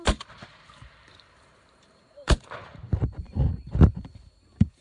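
Two shotgun shots at doves, about two seconds apart, the first echoing. They are followed by a run of low thumps and a smaller knock near the end.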